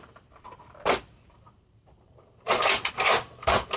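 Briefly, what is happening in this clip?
Sharp plastic clicks and clacks from Nerf blaster parts being handled and fitted together on a Nerf Recon Mark II.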